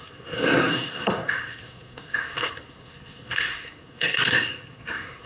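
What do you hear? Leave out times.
Parchment paper rustling and light knocks on a wooden board as the dough and a scoring tool are handled. Among them are a few sharp clicks.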